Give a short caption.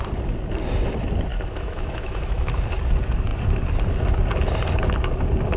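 Loaded mountain bike being ridden along a track.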